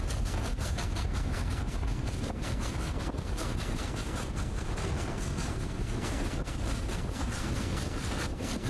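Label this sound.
steam whistle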